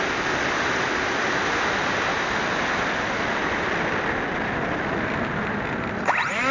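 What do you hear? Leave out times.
Wind rushing over a HobbyKing Bixler foam RC plane in flight, heard through its onboard camera.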